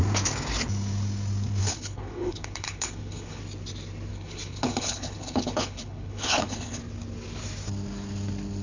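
A hot wire foam cutter hums low and steady, cuts out about one and a half seconds in, and comes back near the end. In between are short clicks and scrapes as a foam block and a wooden template are handled and fitted together, the sharpest about halfway through.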